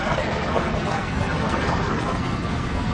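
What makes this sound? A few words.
flowing water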